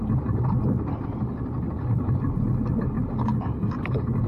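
New Yamaha outboard motor running steadily, an even low hum.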